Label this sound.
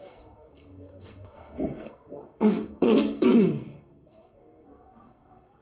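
cough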